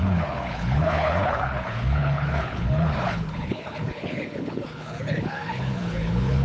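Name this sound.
tire squeal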